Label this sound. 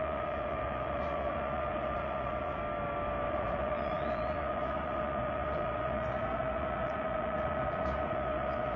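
drone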